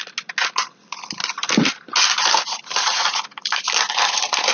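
Wooden rolling pin rolling out salt dough on parchment paper: the paper crinkles and rustles in a string of uneven strokes, with a dull knock about one and a half seconds in and another near the end.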